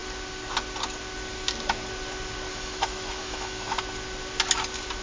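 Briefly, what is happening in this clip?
Irregular light clicks, taps and scrapes of a small metal tool and fingers working on the metal shield of an opened PlayStation 4, over a steady low hum.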